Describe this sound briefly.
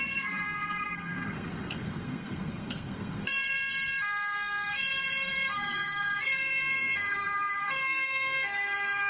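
Two-tone siren of a Mercedes-Benz Sprinter ambulance on an emergency run, switching back and forth between a high and a low note.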